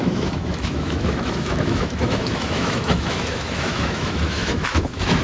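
Wind buffeting the microphone in a steady low rumble, with footsteps crunching on gravel.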